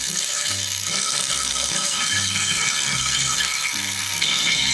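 Cordless ratchet running continuously with a steady high-pitched motor whine, spinning spark plugs out of a cylinder head.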